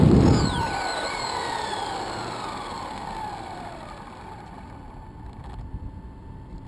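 Axial Exo RC buggy's 4600kV four-pole brushless motor and drivetrain whining, the pitch sliding steadily down as the buggy slows to a stop. A brief low rumble comes right at the start.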